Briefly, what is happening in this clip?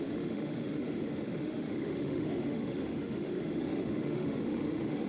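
Steady cabin noise of a Boeing 737-800 climbing out after takeoff, heard from a window seat over the wing: its CFM56-7B engines and the rushing air give a dense, low, even roar.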